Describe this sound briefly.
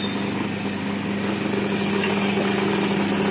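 Electric motor of a cable stripping machine running with a steady low hum, with a few faint rattles and ticks over it.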